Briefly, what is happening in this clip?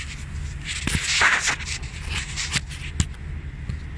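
Scattered footsteps and scuffs of a person moving beside a semi-trailer's landing gear, a few sharper knocks among them, over a steady low rumble.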